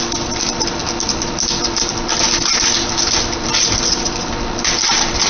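Foil wrapper of a 2013 Prizm baseball card pack crinkling and tearing as it is ripped open by hand, a run of crackly rustles that are loudest near the end.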